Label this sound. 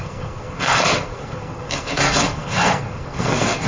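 knife chopping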